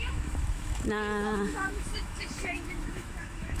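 City street traffic: a steady low rumble of road vehicles passing. A woman says a single short word about a second in.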